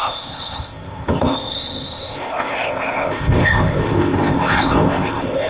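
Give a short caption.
Men at the starting gates yelling long, high calls after the horses as a match race gets under way.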